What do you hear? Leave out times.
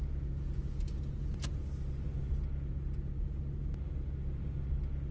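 Car cabin while driving at highway speed: a steady low rumble of engine and road noise.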